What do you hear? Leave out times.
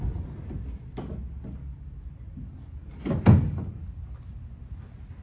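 Rear cargo door of a Mercedes-Benz Sprinter van being handled on its hinges.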